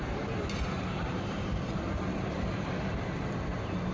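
Steady hubbub of a busy open-air mall with a low hum, broken by a few light clicks of the Turkish-ice-cream vendor's long metal paddle against the cart.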